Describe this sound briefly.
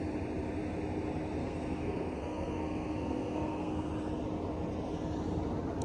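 Steady drone of heavy diesel vehicles running in an open yard, including a wheel loader working nearby.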